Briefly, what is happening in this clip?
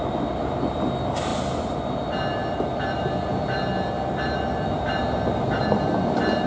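NJ Transit commuter train approaching, a steady rumble of wheels on rail that grows slowly louder.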